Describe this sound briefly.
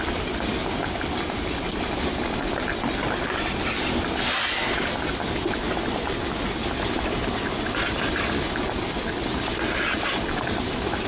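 A steel pot of water and soup boiling on a stove, bubbling and hissing steadily, with scattered light clicks and taps.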